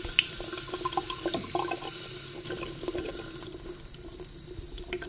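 Bathroom tap running steadily into a basin, with a constant water hiss and many small splashes and drips through it; it eases slightly about halfway through.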